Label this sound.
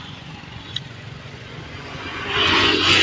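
vehicle engine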